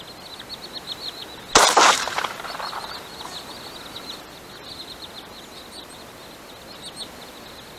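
A single shotgun shot about one and a half seconds in, with a short echo: a finishing shot at a wounded drake on the water. A faint, high, rapid ticking call goes on behind it.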